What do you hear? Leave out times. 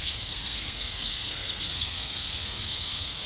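Crickets chirping in a chorus.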